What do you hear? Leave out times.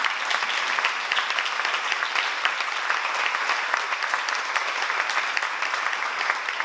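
Audience applauding.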